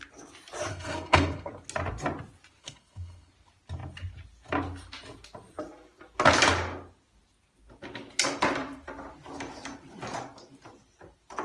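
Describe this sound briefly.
A long bamboo stick, held crosswise in a puppy's mouth, knocking again and again against a painted wooden doorframe, with lighter clatters and scrapes of the stick on bare wooden floorboards in between. Three knocks are much louder than the rest.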